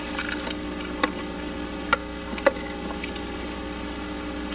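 A metal utensil clinking a handful of times against a glass bowl and plate as shredded red cabbage salad is served out, the clicks sharp and irregularly spaced over a steady tape hum.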